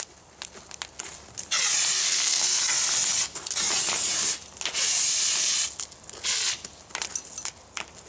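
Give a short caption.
1 kg dry-powder fire extinguisher discharging in loud hissing bursts, squeezed on and off.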